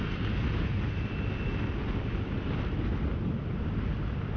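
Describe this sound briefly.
Wind rushing steadily over the microphone of a handlebar-mounted action camera on a moving motorbike, with the motorbike's engine running underneath.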